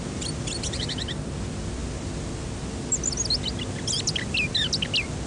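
Small songbirds singing in woodland: a quick trill of high repeated notes about half a second in, then a longer phrase of high chirps that step down in pitch, starting about three seconds in.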